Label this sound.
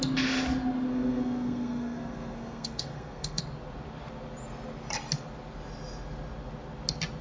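mouse and keyboard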